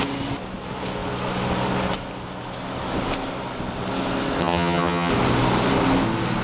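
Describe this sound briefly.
Outboard motor of a small wooden runabout running at speed, with the hiss of spray and wind. The engine note and loudness change abruptly several times.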